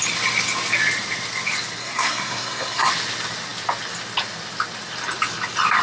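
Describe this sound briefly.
Crappie fillets frying in a pan with a steady sizzle, while a spatula scrapes and taps against the pan several times as the fillets are turned.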